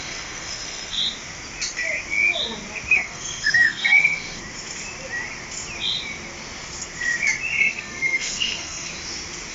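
Songbirds singing and chirping: short high notes repeating every second or two, mixed with quicker chirps and little rising whistles, over a faint steady outdoor hiss.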